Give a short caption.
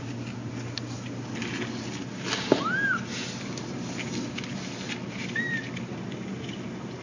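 Very young Ragdoll kittens mewing: about nine short, high-pitched peeps scattered through, each rising and falling.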